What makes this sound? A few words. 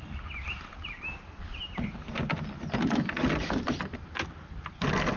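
plastic hatch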